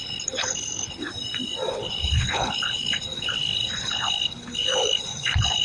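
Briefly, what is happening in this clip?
Night insect chorus in tropical forest.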